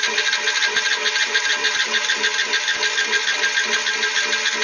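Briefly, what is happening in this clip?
Gack HE20 metal shaper running under power, its ram stroking back and forth while the cutter shaves a keyway into the bore of a helical gear.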